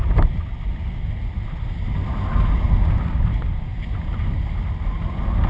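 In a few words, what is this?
wind noise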